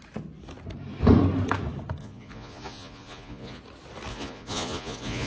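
Food packaging being handled on a table: bags crinkling and rustling, with a solid thud about one and a half seconds in and a bright burst of paper rustling near the end.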